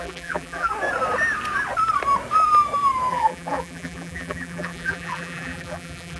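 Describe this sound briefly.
A litter of 24-day-old puppies whimpering and whining, many short high cries falling in pitch and overlapping, in two busy bouts with a quieter stretch between.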